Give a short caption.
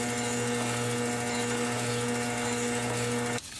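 Metal lathe running with a steady hum, spinning a barrel lap inside a steam-engine cylinder casting's bore.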